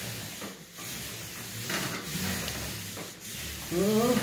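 Long-poled paint roller, fed from a pumped backpack paint tank, rolling up and down a wall: a steady hissing rub, with short breaks between strokes.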